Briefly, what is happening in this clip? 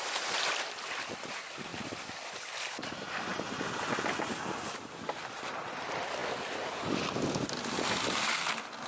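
Wind buffeting the microphone over the rush of water along the hull of a sailing yacht under way under sail, rising and falling in uneven gusts.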